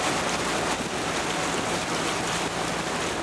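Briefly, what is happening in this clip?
Steady rush of water and wind on the microphone while moving alongside sprint kayaks being paddled, with a faint steady hum underneath.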